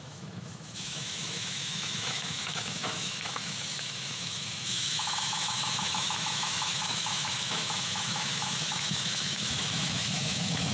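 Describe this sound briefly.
Marinated steaks sizzling on the hot grate of a propane gas grill.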